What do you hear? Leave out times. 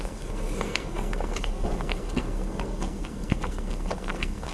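Close-miked chewing of soft marshmallow, with many small wet, sticky mouth clicks.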